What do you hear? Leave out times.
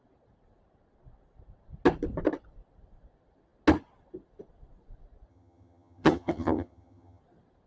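Practice swords knocking against painted round wooden shields in a sword-and-shield drill.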